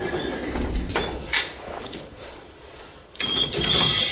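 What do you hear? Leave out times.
Collapsible steel lattice gates of an old lift being dragged shut by hand, clanking and rattling with short metallic squeaks.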